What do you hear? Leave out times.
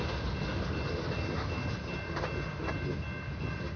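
Freight cars of a CN train rolling past on the rails.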